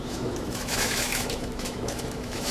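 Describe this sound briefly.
Thin plastic sheet crinkling in short, irregular rustles as it is handled around a plate, over a faint steady hum.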